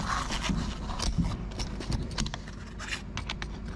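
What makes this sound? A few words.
rail clamp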